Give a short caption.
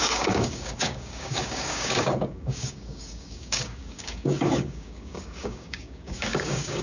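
Small wooden blocks being handled and slid on a hardboard layout surface: irregular rubbing and scraping with a few light knocks.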